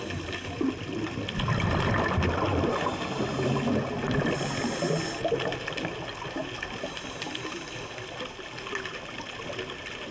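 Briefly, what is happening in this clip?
Scuba diver breathing through a regulator underwater.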